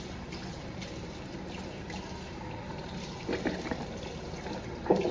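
Restroom sink tap running steadily while water is cupped by hand to the mouth to rinse after brushing teeth. Louder splashing comes about three and a half seconds in and again near the end.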